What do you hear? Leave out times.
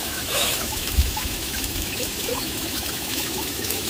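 Pork sizzling on a hot gopdol stone griddle slab heated by a wood fire: a faint, steady sizzle with scattered small pops and crackles.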